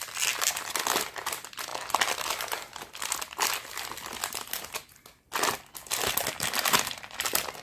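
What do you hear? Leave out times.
Candy wrappers crinkling in the hands. First come short, scattered rustles from a KitKat Duo bar's wrapper, with a brief quiet gap.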